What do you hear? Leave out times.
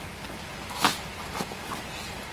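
A dachshund digging and pawing at a blanket on a bed: soft scratching and rustling of fabric, with a few sharp clicks.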